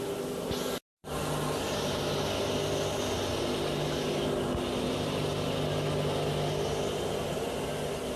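Small household grain mill for maize and paddy running with a steady hum, cut by a brief dropout about a second in. Near the end the hum gives way abruptly to quieter outdoor sound with short repeated bird chirps.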